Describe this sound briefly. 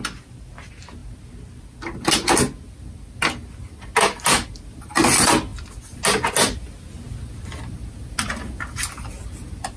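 Clicks and clunks of a Tascam 103 cassette deck being worked by hand: the cassette door ejected open, the tape taken out, another cassette pushed in and the door shut. A dozen or so sharp separate clicks.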